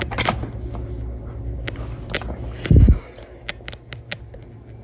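Trading cards being handled and slid one behind another in the hands, giving a scatter of light clicks and rustles. A single low thump about three seconds in is the loudest sound.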